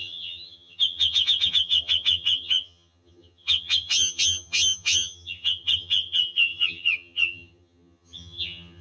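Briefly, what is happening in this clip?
Grey-cheeked bulbul (cucak jenggot) singing.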